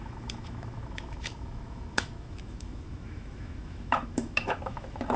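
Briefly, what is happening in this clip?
Metal diamond-top pens being handled: scattered sharp clicks and taps against each other and the wooden table.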